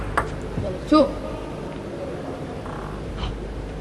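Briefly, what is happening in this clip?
Table tennis ball bounced a number of times before a serve.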